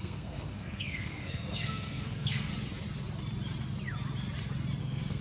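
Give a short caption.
Repeated thin, whistled bird chirps, each a quick sharp sweep, some falling and some rising, coming in scattered clusters. Under them runs a steady low rumble.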